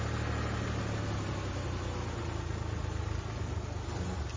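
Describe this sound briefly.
Tractor engine running with a steady low drone while the tractor is driven.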